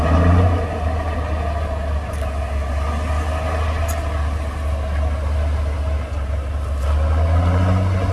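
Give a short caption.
Komatsu D58P bulldozer's diesel engine working as the dozer pushes soil.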